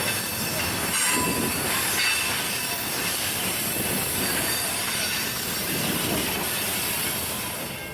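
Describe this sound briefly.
Freight cars rolling past at close range, steel wheels squealing against the rails with clicking over the rail joints.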